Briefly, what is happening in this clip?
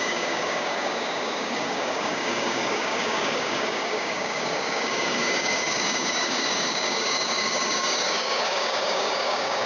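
Class 333 electric multiple unit moving through the station.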